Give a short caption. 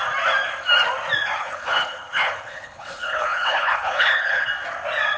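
A pack of young beagles baying while running a rabbit on scent.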